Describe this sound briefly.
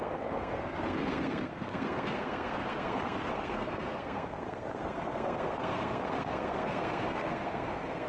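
Wind rushing and buffeting over the microphone of a camera on a moving bicycle, a steady rush with uneven gusts that swell louder now and then.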